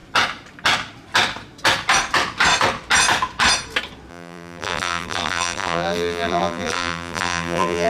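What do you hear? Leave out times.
Hammer blows on a wood-carving chisel cutting into a block of wood held in a vise: sharp knocks at an uneven pace, often in quick runs of two or three.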